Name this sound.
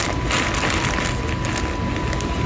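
plastic bag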